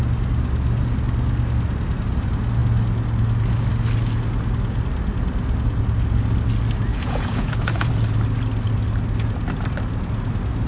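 Boat's outboard motor idling with a steady low hum, and a few short clicks about four seconds in and again around seven to eight seconds in.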